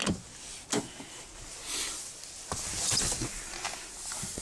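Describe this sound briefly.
Getting into a parked 1987 Ford Sierra: clicks and knocks from the door latch and door.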